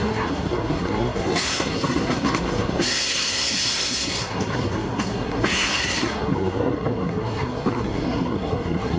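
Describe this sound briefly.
Model electric train running on metal track, heard from a camera riding on the train: a steady rattling rumble of motor and wheels.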